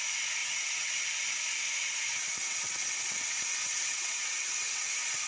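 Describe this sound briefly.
Large vertical sawmill band saw running, a steady loud hiss with a high whine as planks are ripped on it.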